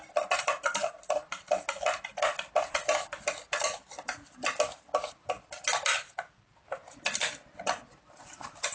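A plastic spoon stirring sticky yellow slime in a clear plastic cup, clicking and scraping against the cup in quick repeated strokes, with a short pause about six and a half seconds in.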